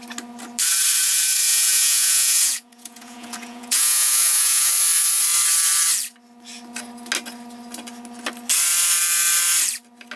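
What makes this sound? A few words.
jigsaw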